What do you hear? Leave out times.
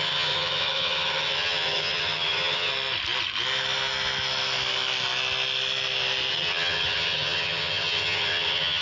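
Electric toothbrush buzzing steadily as it brushes a dog's teeth.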